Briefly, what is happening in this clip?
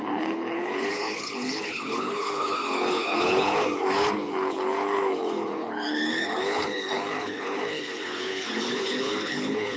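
Chrysler 300 sedan doing donuts.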